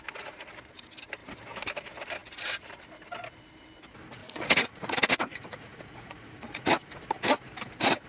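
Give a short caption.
Irregular metallic clanks, clinks and chain rattles as a shop engine hoist is moved into place and its lifting chain is handled over the engine bay.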